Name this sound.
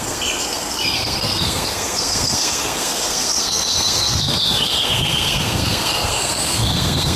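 songbird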